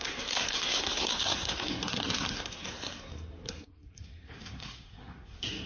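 Snack wrapper crinkling as it is handled and squeezed: dense crackling for about four seconds, then much quieter.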